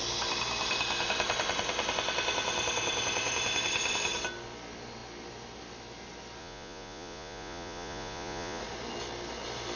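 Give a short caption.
Grizzly / Shop Fox 2x72 belt grinder running steadily while an axe head is ground against the belt in three passes.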